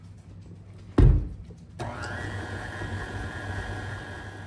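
A KitchenAid stand mixer switches on about two seconds in and runs steadily with a motor whine, kneading a wet bread dough with cranberries and walnuts. Its sound fades near the end. A single dull thump comes about a second in, before the mixer starts.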